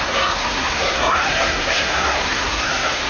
La Villette, Paris, France - Kids playing in the Fountain
Fontaine place de la Rotonde de la Villette, Paris, (Jaurès)
Kids playing in the fountain on a hot summer day.
26 August 2014, ~15:00